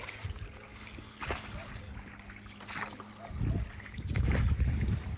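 Oars splashing in floodwater as a small boat is rowed, with a few separate strokes in the first few seconds. A steady low hum runs under it, and a loud low rumble comes in the second half.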